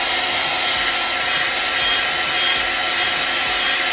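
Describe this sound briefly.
Ace electric heat gun running steadily, its fan blowing hot air with a faint steady motor whine, softening the edge of a Kydex holster.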